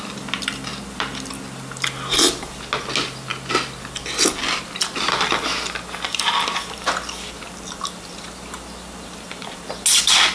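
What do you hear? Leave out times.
Chewing and crunching mouthfuls of Reese's Puffs cereal in milk, with scattered sharp clicks of a metal spoon in a plastic bowl.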